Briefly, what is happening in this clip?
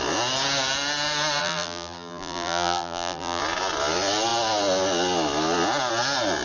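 Dirt bike engine revving up and down under load, its pitch rising and falling again and again.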